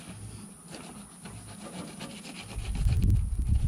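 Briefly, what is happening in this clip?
Fillet knife scraping and sawing along the skin of a freshwater drum fillet on a plastic cooler lid as the skin is worked off.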